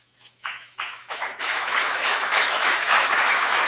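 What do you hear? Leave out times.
Audience applause.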